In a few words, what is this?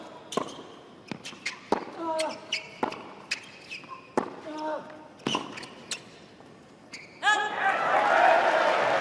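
tennis rally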